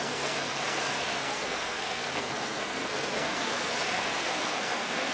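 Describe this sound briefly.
Four-wheel drives towing trailers fording a deep muddy creek.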